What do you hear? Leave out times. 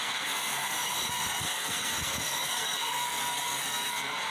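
Sawmill band saw cutting red meranti planks.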